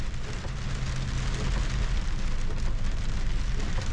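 Heavy rain and hail pelting the roof and windscreen of a lorry cab in a dense, loud patter, over the low, steady hum of the truck's diesel engine.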